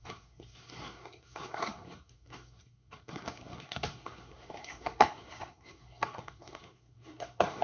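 Irregular clicks and knocks of a Pringles can being handled: its plastic lid pressed on and the can set aside, with a sharper knock about five seconds in and another near the end.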